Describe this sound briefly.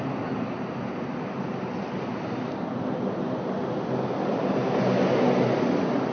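Road traffic crossing a steel-truss bridge: cars driving on its open metal grate deck, with a steady hum.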